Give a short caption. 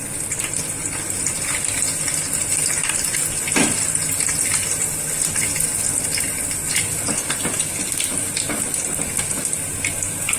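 Cumin seeds sizzling in hot oil in a kadhai.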